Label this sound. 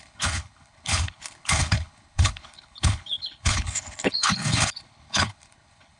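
digging tool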